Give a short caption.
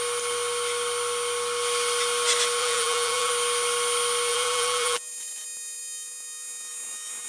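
Buzz of an AC TIG welding arc on aluminum plate, from a PrimeWeld TIG 325X. It is steady.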